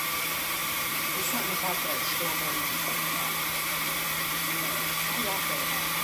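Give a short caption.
Countertop blender running, blending a pink strawberry and strawberry-yogurt mixture with a steady motor hum.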